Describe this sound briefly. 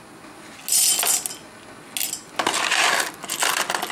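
Whole coffee beans poured in short spills from a paper bag into a stainless steel cup, rattling and pattering against the metal, with the paper bag crinkling between pours. About a dozen separate spills come with short pauses between them.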